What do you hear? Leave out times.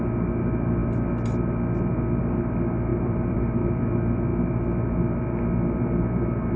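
A steady electrical hum made of several unchanging tones, with faint scattered clicks.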